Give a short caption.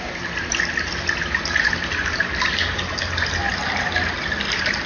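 Rain dripping and trickling steadily, with many small scattered ticks of drops.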